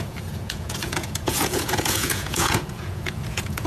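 Paper handling at a desk: a tracker card and ring-binder pages being shuffled and flipped, a run of light clicks and rustles with a louder flick about two and a half seconds in.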